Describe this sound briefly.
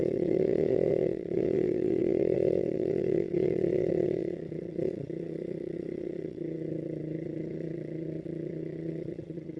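Motorcycle engine running on an off-road climb, rising and falling with the throttle.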